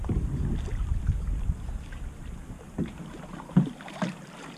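Kayak paddles dipping and stroking through calm water, with a low rumble on the microphone that fades in the second half and three short splashes near the end.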